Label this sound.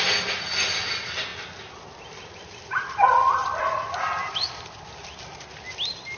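sheep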